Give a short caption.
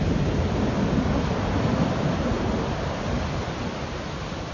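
Pacific surf breaking on a sandy beach, with foam washing up the shore: a continuous rush that swells and eases with each set of waves, dropping off briefly several times.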